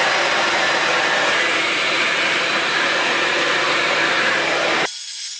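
Panasonic rose gold hair dryer blowing steadily at a strong airflow while hair is styled with a round brush. About five seconds in the full sound cuts out abruptly, leaving only a thin high hiss.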